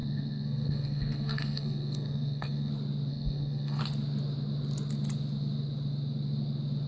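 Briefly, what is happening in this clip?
Light clicks and rattles of a plastic long-reach butane lighter and its small metal parts being handled and taken apart.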